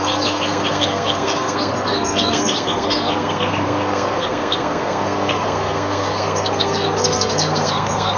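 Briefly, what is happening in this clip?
Wild songbirds chirping and singing in a steady chorus.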